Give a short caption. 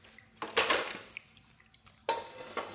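A spoon and dishes clinking and scraping.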